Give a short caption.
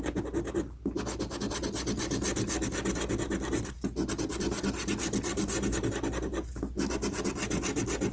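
Coin scraping the coating off a scratch-off lottery ticket.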